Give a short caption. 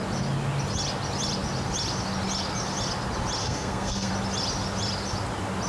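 House sparrows chirping: short, high chirps in quick runs, over and over.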